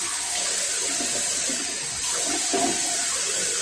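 Bathroom tap running into a sink while cold water is splashed on the face to rinse off after a shave. The water runs steadily with irregular splashes, loudest nearly three seconds in.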